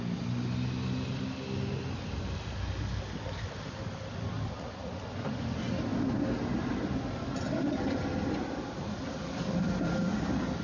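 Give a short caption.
Tatra tram running on its tracks.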